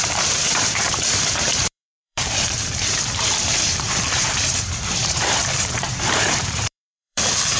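Dry fallen leaves crackling and rustling under footsteps, a dense irregular crunching. The sound cuts out completely twice for about half a second, about one and a half seconds in and about six and a half seconds in.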